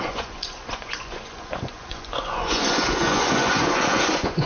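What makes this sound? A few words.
noodle slurping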